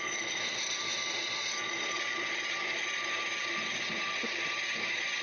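Brake lathe spinning a Chevy Silverado 2500 HD front brake rotor while a hand-held abrasive is pressed against the rotor's hat to scrub off rust: a steady, loud scraping hiss with a high whine.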